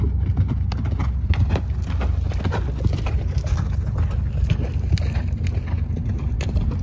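Hoofbeats of a ridden horse moving at a quick gait over arena dirt: a fast, uneven run of short soft clicks and thuds, over a steady low rumble.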